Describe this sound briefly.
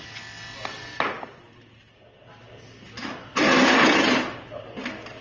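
Handling noise from thick pipe insulation being fitted by hand overhead: a few light knocks.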